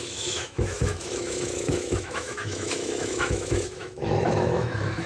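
A mixed-breed dog panting rapidly and steadily, open-mouthed and out of breath from bite-and-tug play. The panting grows louder briefly about three and a half seconds in.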